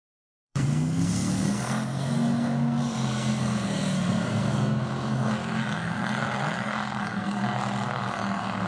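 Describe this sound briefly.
A lifted Ford mud truck's engine running hard under load through a mud pit, its note holding high and wavering a little as the throttle changes.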